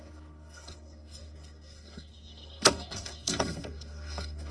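Plastic clicks and rattles of a BMW E46 door card (the interior door trim panel) being handled and worked at the door, with one sharp click about three seconds in and a few lighter ones after it. A steady low hum runs underneath.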